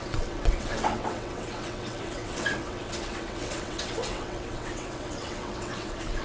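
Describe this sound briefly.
Hand work with polymer clay and a blade on a work surface: a few small, scattered clicks and taps over a steady low hum.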